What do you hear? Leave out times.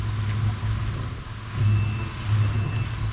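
A boat engine running steadily with a low hum, under wind noise and water.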